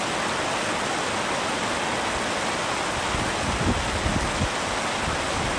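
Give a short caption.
Heavy rain falling steadily on a tent, an even hiss.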